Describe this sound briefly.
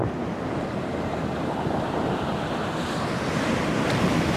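Sea surf washing and breaking around the concrete blocks of a harbour breakwater, with wind buffeting the microphone.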